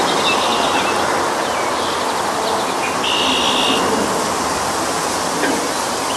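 Steady outdoor background noise with scattered faint high chirps of small birds, and a short buzz about three seconds in.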